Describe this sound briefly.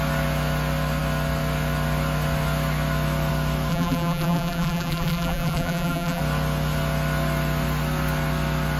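Gas-engine pressure washer running steadily at one constant pitch, driving a 20-inch water-recovery surface cleaner over concrete, with the hiss of its water spray underneath.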